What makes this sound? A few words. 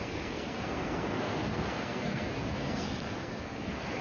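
sea waves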